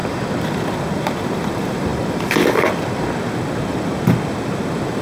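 Salt container being handled and shaken over a glass measuring cup: a few faint clicks, then a short cluster of rattling knocks about two seconds in, over steady room hiss.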